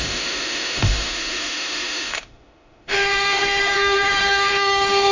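DeWalt cordless drill running steadily as it drills into a roof rail, stopping about two seconds in. After a short pause a handheld vacuum starts up with a louder steady hum, held at the freshly drilled spot.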